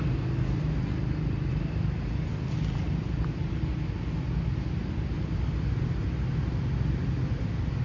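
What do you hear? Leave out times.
A steady low rumble with no breaks.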